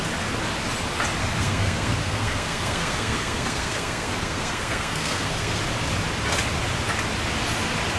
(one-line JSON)
{"title": "Rende 2nd Rd., Bade Dist. - Thunderstorms", "date": "2017-07-11 15:10:00", "description": "Thunderstorms\nZoom H6", "latitude": "24.94", "longitude": "121.29", "altitude": "141", "timezone": "Asia/Taipei"}